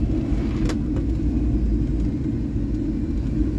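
Cabin noise of a Boeing 757-200 rolling along the runway after landing: a steady low rumble from the wheels and engines, with a single click about half a second in.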